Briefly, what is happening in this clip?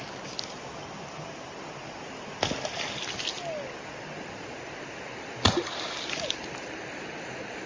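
Irregular thuds and scrapes of a hoe and shovel digging wet earth, with dirt slopping into shallow water, over the steady rush of a stream.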